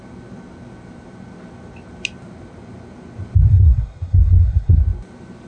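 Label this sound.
handling bumps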